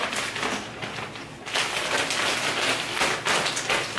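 Clear plastic clothing bag crinkling and rustling as a shirt is put back into it, a run of quick crackles that gets busier about halfway through.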